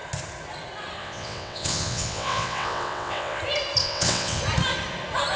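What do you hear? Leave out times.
Indoor volleyball being played in a large echoing sports hall: repeated sharp smacks of the ball being passed, set and hit, mixed with players calling and spectators shouting.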